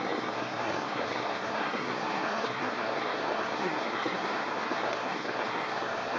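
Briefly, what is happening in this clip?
Shallow stream rushing and splashing over a rocky bed, a steady, even sound of running water.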